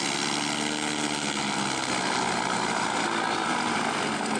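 Cessna 337 Skymaster taxiing past on grass: a steady drone from its push-pull pair of piston engines and propellers, at low ground-running power.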